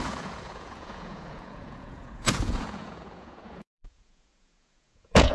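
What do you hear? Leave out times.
Three shotgun shots, each a sharp report trailing off in a long echo.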